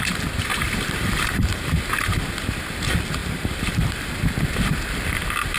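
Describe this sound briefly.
Wind buffeting an action camera's microphone over the steady rush of river water.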